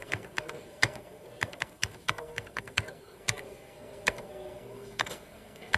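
Typing on a computer keyboard: irregular keystroke clicks, several in quick runs with short pauses between.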